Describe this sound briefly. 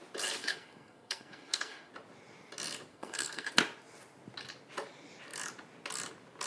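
Ratchet wrench clicking in short, irregular bursts as bolts are loosened on a mobility scooter's transaxle.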